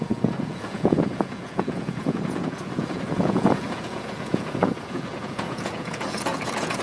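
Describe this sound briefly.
Komatsu PC350 crawler excavator travelling on its steel tracks: the diesel engine runs under a constant clatter of track links and rollers.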